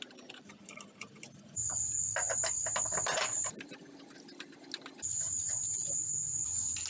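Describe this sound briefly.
Ratcheting wrench on a long socket extension tightening the upper engine mount bolt to its torque specification: clusters of sharp ratchet clicks as the handle is worked back and forth.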